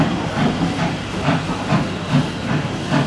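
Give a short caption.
BR Standard Class 4 4-6-0 steam locomotive 75027 pulling its train away from the platform.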